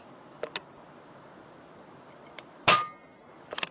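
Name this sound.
air rifle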